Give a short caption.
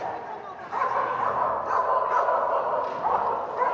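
Dogs barking at an agility trial.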